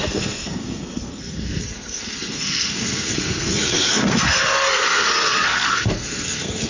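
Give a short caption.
Two Arrma Kraton RC trucks, with TP Power brushless motors and Hobbywing Max6 speed controllers, whining as they are throttled up and down, the pitch rising and falling in sweeps over a rumble of tyres on grass. A few sharp knocks cut in.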